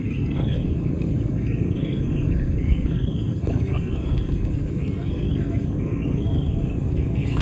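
Lakeshore ambience: a steady low rumble with a short, high chirp repeating about every three-quarters of a second, from a bird or insect. Just before the end, a sharp knock and a brief rubbing sound as a finger touches the camera.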